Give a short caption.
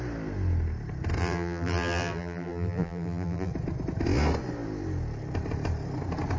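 Go-kart engine at full speed, heard onboard.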